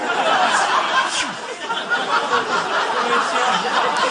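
Audience laughing: a dense, sustained crowd laugh reacting to a comedian's punchline.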